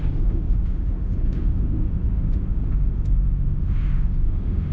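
Steady low rumble of engine and road noise heard inside a moving car's cabin.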